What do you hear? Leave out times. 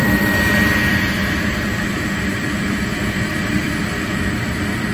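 Gas furnace firing with its burners lit and the inducer motor running.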